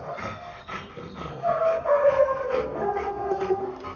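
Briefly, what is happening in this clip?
Rottweiler barking and vocalising in a run of drawn-out, pitch-bending calls.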